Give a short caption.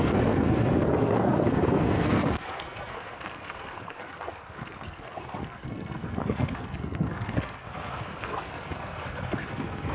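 Strong wind buffeting the microphone of a camera mounted on a small sailing catamaran, over water rushing and splashing along the hull.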